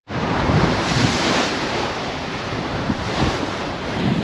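Wind buffeting the microphone over the rush of sea waves around a sailing yacht under way at sea, swelling about a second in and again near the end.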